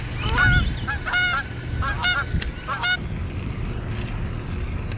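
A goose honking repeatedly, a quick series of short, pitched calls over about three seconds.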